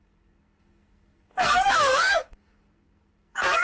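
Two short, loud, high wavering cries about two seconds apart, their pitch rising and falling within each.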